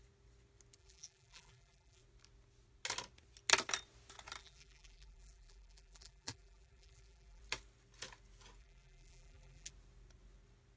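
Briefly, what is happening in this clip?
Small sharp metallic clicks and taps of a precision screwdriver and tiny screws against a smartphone's frame and the workbench, coming irregularly.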